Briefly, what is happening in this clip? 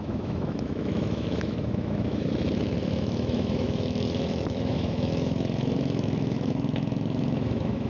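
Motorcycle engine running while riding, with wind noise on the microphone.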